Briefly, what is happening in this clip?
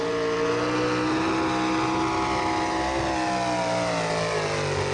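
Pulling pickup truck's engine running flat out at high revs under heavy load as it drags the weight sled, its pitch wavering and creeping upward.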